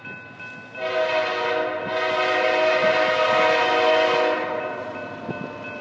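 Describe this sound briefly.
Diesel freight locomotive's air horn sounding as the train approaches a grade crossing.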